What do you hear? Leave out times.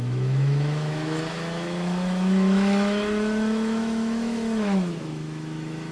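Sports car engine revving and accelerating.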